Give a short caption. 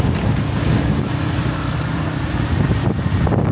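Road traffic: engines of motor vehicles running close by, a steady low hum with a few brief swells.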